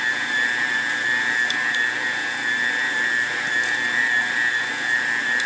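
Electric stand mixer running steadily with a high motor whine, its dough hook kneading whole-wheat bread dough in a centre-post bowl.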